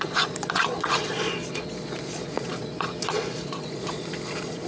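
Light clicks and taps from a small aluminium rice pot being handled: a cluster in the first second and a half and a few more around three seconds in, over a faint steady hum.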